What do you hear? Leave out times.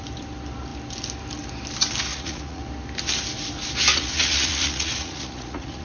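Soft squishing and rustling as a siopao (steamed bun) is pulled apart and handled on its paper liner and plastic bag.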